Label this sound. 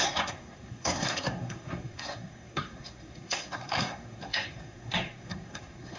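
wrench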